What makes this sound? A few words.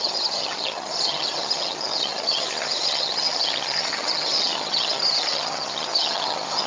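bird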